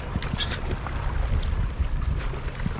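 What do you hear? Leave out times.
Wind rumbling on the microphone over sea water washing on rocks, with a few sharp clicks.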